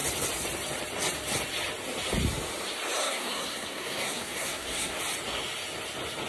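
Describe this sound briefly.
Pet blaster (high-velocity) dryer on a low setting, blowing air through its hose at a cat's fur: a steady rushing hiss with a faint whine that comes and goes.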